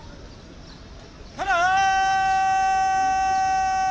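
A man's long, drawn-out shouted drill command on one held, steady pitch, beginning about one and a half seconds in with a slight upward scoop and sustained to the end.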